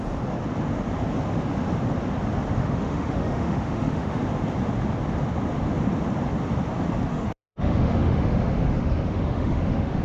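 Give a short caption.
Whitewater rapids of a fast mountain river rushing over boulders: a steady, loud rushing noise.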